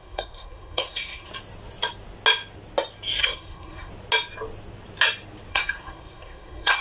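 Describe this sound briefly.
A kitchen utensil clinking and scraping against a glass bowl as thick marinated meat is scraped out into a nonstick pan.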